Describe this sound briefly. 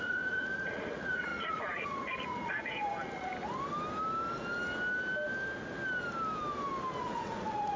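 Emergency vehicle siren on a wail, heard from inside the responding vehicle.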